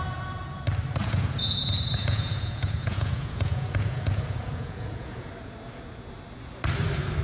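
Volleyball rally in an echoing gymnasium: sharp slaps of the ball being hit and striking the court, about half a second in and again near the end, with lighter taps and footfalls thudding on the hardwood between them. A short high squeak sounds about one and a half seconds in.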